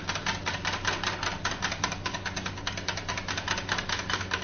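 Wire whisk beating thinned curd into frothy buttermilk in a glass bowl: a fast, even rattle of clicks as the wires strike the bowl and churn the liquid.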